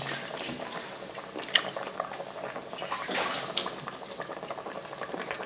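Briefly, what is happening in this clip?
Pot of soup bubbling at a simmer, with small irregular pops and ticks from the bursting bubbles.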